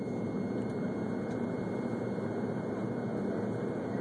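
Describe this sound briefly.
Airplane cabin noise during the climb after takeoff: engines and airflow making a steady, unchanging drone.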